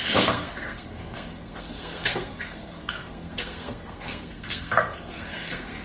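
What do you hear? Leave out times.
Eating by hand: rice with dal and pork mixed with the fingers on plates, with wet squelching, chewing and lip smacks, and a scattered handful of short clicks and taps.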